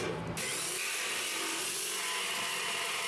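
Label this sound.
jigsaw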